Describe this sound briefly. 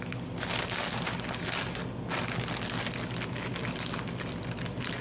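Clear plastic zip-top bags crinkling and rustling in irregular crackles as hands handle and pack them.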